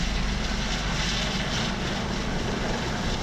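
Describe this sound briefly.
Airbus Helicopters AS365/565 Dauphin twin-turbine helicopter hovering low: a steady, loud mix of turbine whine and main-rotor and Fenestron tail-rotor noise.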